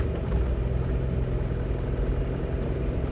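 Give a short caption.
A car moving slowly on a gravel road: steady low engine and tyre rumble.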